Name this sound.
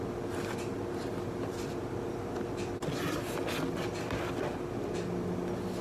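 bread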